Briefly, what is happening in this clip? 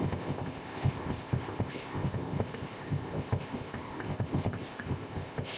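Container freight wagons rolling past at speed, their wheels clattering rhythmically over the rails.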